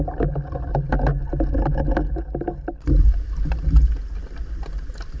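Water sloshing and rumbling as heard through an underwater action camera, with many sharp clicks and knocks from spearfishing gear being handled. The sound changes character about two and a half seconds in.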